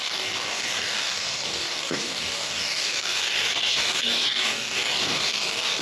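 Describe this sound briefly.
Broccoli sizzling and steaming in a hot King Kooker wok as it is stir-fried, a steady loud hiss with scattered sharp clinks and scrapes of a metal spatula and ladle against the wok.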